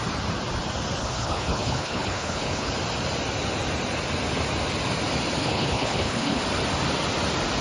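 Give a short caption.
Steady, even rush of a waterfall's falling water.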